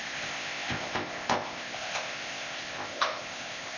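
Several sharp clicks and knocks of a hand tool working on a stainless-steel commercial dishwasher's wiring, over a steady rushing drone; the loudest knock comes about three seconds in.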